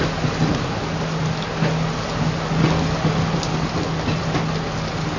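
Steady rush and splash of water as a train runs through floodwater over the track, heard from an open carriage doorway, with scattered sharp splashes and a steady low hum underneath.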